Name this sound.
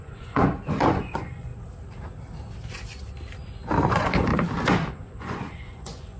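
spray paint can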